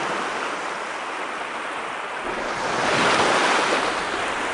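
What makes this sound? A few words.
ocean waves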